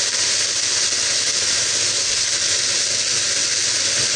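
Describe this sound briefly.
Marinated piece of meat sizzling in a black steel pan.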